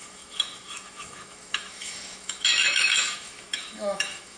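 Metal knife and fork cutting an omelette on a ceramic plate: a few separate clinks against the plate, then a louder spell of scraping and clinking about two and a half seconds in.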